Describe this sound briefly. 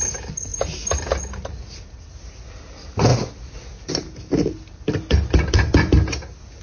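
Metal clicks, knocks and scraping of a four-jaw lathe chuck being handled and spun by hand onto the lathe's threaded spindle.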